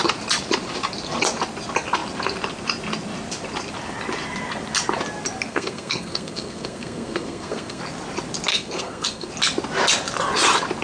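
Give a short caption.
Close-miked wet chewing and lip smacks of a person eating by hand, with crunchy bites of crispy fried pork belly (lechon kawali) among them.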